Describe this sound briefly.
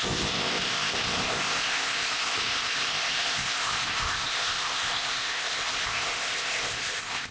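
Octopus and garlic frying in a hot wok: a loud, steady sizzle.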